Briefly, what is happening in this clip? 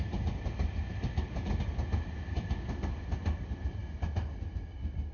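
EF210 electric freight locomotive hauling a delivery of unpowered Tobu N100 series cars past at speed.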